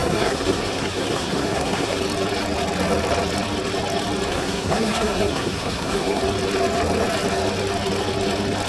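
Benchtop drill press running steadily with a constant motor hum, a fine bit drilling stitch holes through a leather sheath face.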